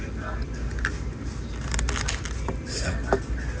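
Light eating sounds at a table: chewing salad, with a few soft clicks and crinkles from a plastic clamshell salad container, over a steady low room hum.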